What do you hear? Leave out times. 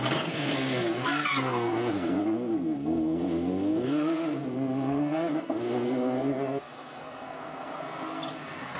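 Citroën DS3 rally car's engine revving hard as it drives the stage, its pitch climbing and dropping sharply with quick gear changes, over several passes.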